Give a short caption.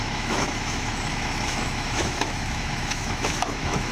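Heil split-body rear-loading garbage truck running steadily at the curb, with scattered knocks and clatter as plastic trash cans are tipped into its hopper.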